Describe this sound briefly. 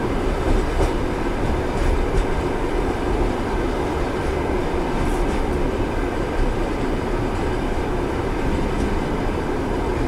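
Passenger railway carriage running along the track: a steady rumble of wheels on rails.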